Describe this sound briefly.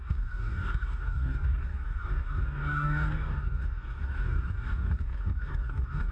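Racing kart engine heard onboard, revving up and down: its pitch climbs several times and falls back again. A heavy low rumble runs under it.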